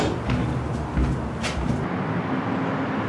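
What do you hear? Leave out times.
Door sounds and footsteps.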